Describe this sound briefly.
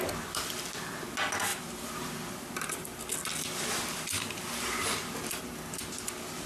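Scattered small clicks and light taps of metal tweezers and a precision screwdriver on the circuit board and metal shield plates of a smartphone being disassembled, over a faint steady hum.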